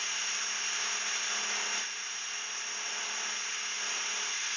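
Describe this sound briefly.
Boat engine noise mixed with rushing water: a loud, steady rasping noise carrying a low hum and higher whining tones.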